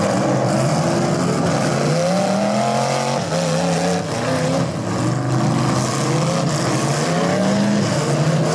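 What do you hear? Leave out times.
Demolition derby cars' engines running and revving in a mud pit. Several engines are heard at once, their pitch climbing and falling over and over as they accelerate and back off.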